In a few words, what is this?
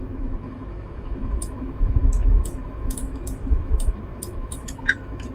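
computer mouse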